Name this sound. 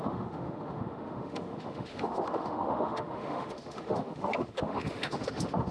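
outboard motor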